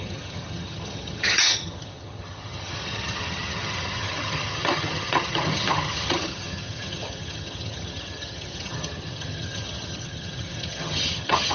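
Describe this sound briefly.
Cooking on a flat griddle pan (tawa).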